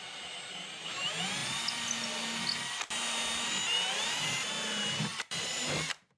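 Milwaukee M18 Fuel cordless drill boring through the shell of a vintage suitcase, its motor whine dipping and recovering as the bit loads up. It runs for about six seconds with two brief stops, starting just after the beginning and stopping about a second before the end.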